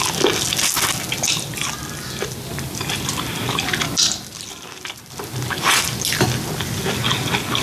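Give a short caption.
Eating corn on the cob: biting kernels off the cob, with wet chewing and lip-smacking. A few sharp mouth clicks stand out over the steady chewing.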